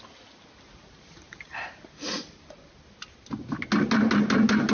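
Oil-based white undercoat paint pouring from a tin into a plastic bucket. It is faint at first, then loud and rapidly pulsing for about the last two seconds.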